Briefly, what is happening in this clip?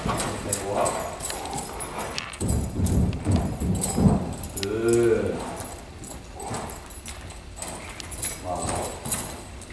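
A horse's hooves striking the arena's dirt footing as it moves around on a longe line, with a person's voice calling out now and then.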